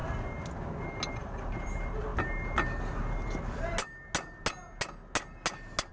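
A 22 mm steel wrench clicking and clinking against a propeller-shaft flange bolt as it is worked loose. In the second half there is a run of about ten sharp metallic clicks, three or four a second. Before that a steady low rumble runs in the background and drops away about halfway through.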